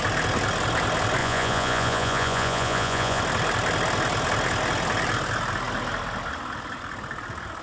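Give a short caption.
Chevrolet Express 3500 bus engine idling steadily.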